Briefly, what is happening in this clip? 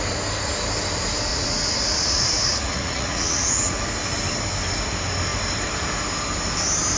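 Distant shipyard noise: a steady low hum with a high-pitched whine that jumps up and down in pitch several times.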